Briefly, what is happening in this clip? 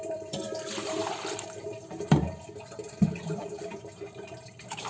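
Water poured and splashing into a stainless-steel pot in several separate pours, with brinjals being rinsed and a few knocks of vegetables and vessels in between.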